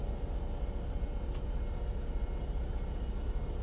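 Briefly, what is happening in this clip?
Sausage, onions and tomatoes sizzling in a nonstick frying pan on a portable stove.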